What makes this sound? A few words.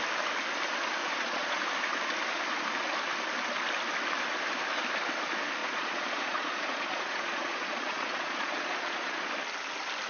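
creek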